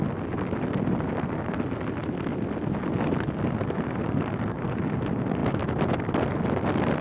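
Sea waves washing and breaking over the boulders of a rock breakwater, with wind buffeting the microphone; it swells louder near the end.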